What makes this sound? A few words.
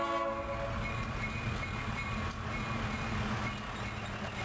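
diesel locomotive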